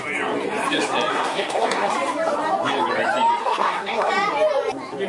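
Overlapping chatter of a group of young children talking and exclaiming at once, with no single voice standing out.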